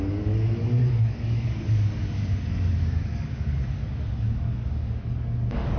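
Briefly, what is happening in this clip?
Steady low rumble of road traffic.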